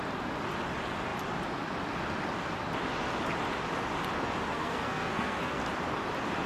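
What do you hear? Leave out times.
Steady rush of fast-flowing river water over rapids.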